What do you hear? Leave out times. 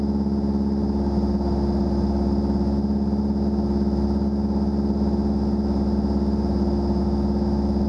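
Single-engine light airplane's engine and propeller running steadily in flight, one constant drone.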